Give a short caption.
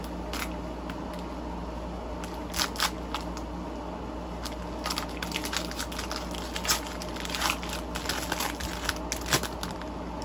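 Foil wrapper of a Pokémon booster pack being handled and torn open by hand.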